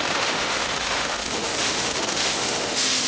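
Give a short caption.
Snowmobile running at speed along a groomed trail: a steady engine drone mixed with heavy wind rushing over the microphone.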